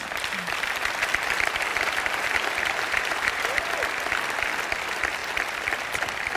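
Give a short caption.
Audience applauding.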